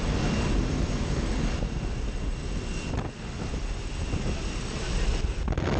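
Steady drone of a small single-engine propeller plane's engine and propeller, heard inside the cabin with the door open, together with rushing wind that turns louder and gustier near the end.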